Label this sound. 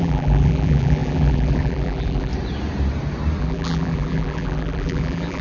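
vehicle engine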